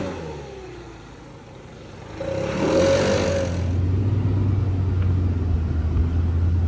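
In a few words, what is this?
lawn mower engine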